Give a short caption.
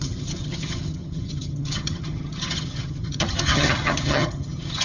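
Artificial leaf and flower stems rustling and crinkling as they are handled and tucked into a centerpiece arrangement.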